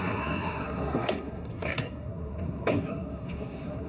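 A few light metal clicks and knocks, roughly one a second, from rear drum brake shoes and their springs being handled, over a steady background hiss.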